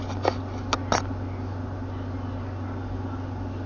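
A few light clicks and taps in the first second or so as a large steel J hook and leader wire are handled at a glass table, over a steady low hum.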